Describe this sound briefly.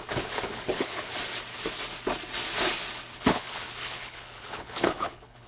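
Plastic shopping bag rustling and crinkling as boxed action figures are pulled out of it, with a few light knocks of the packaging.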